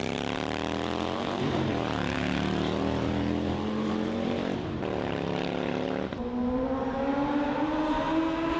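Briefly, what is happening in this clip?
Motorcycles pulling away one after another, each engine's pitch climbing, dropping at a gear change and climbing again. The first is a Harley-Davidson Sportster V-twin, followed after abrupt changes by other bikes accelerating off.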